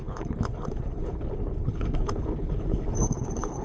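Mountain bike rolling over a gravel track: a steady rumble from the tyres and wind on the mic, with the bike rattling and clicking over the bumps. From about three seconds in, a thin high brake squeal joins in and holds.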